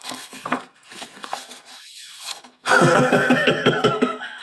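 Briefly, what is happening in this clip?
Paper of a hardcover art book rustling as its pages are handled and turned, in short scattered bursts.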